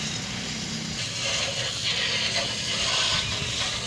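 Water spraying from a hose wand onto a motorcycle being washed, a hiss that grows louder about a second in, over a steady low machine hum.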